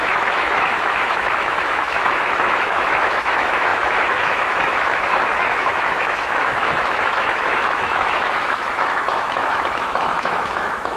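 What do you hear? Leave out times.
Audience applauding: after a short quiet.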